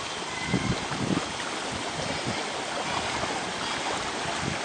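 Water rushing down a narrow, fast-flowing channel as a steady noise, with a few low thumps about half a second in.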